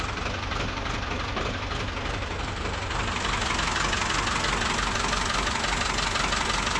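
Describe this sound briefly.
Ford 5000 tractor engine idling steadily.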